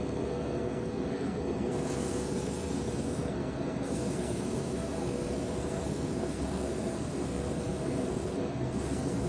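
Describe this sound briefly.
Gravity-feed airbrush spraying paint.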